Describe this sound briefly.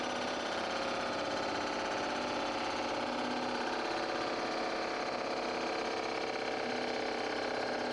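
Rottler surfacing machine's milling cutter head spinning and cutting across the deck of a clamped cylinder head: a steady, even machining sound with several held tones.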